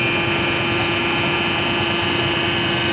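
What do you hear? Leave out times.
Hydraulic test bench's pump unit running steadily with a continuous hum and a high whine, pushing a telescopic hydraulic cylinder out on its extension stroke.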